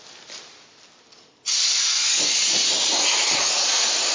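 Compressed air hissing from a hose-fed air gun aimed at a plastic taillight housing: a loud, steady hiss that starts suddenly about one and a half seconds in.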